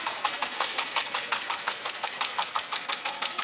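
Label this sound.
engine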